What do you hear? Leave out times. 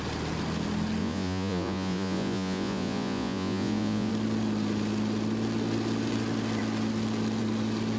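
Car driving on a wet road in rain, heard from inside the cabin. The engine hums and its pitch steps up and down with speed, over a steady hiss of tyres and rain.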